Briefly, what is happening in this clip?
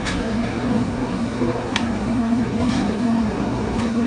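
Steady electrical appliance hum on one low pitch, with a few faint clicks and pops scattered through it, while batter is poured onto a hot waffle iron.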